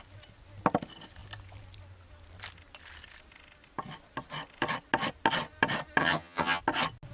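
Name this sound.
chopping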